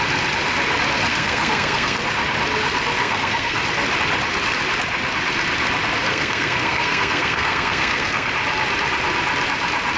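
Sound-equipped HO steam locomotive, an IHC 2-10-2 with a Tsunami 2 sound decoder, chuffing in a fast, even rhythm through its small onboard speaker, with the rumble of model freight cars rolling on the track.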